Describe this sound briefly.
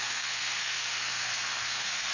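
Battery-powered toy train's small electric motor whirring steadily, with a constant hiss over it.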